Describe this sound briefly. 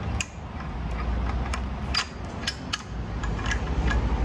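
Scattered small metal clicks and taps as a vibraharp damper bar is seated in its receiver on the frame and tightened down by hand, over a steady low rumble.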